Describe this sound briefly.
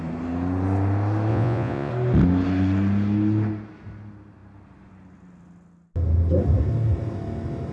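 Porsche 911 Carrera GTS (992) twin-turbocharged flat-six engine accelerating hard, its note climbing with the revs and dropping sharply at gear changes or as the car sweeps past.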